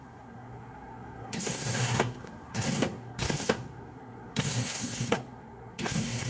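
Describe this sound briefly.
Electric arc welding.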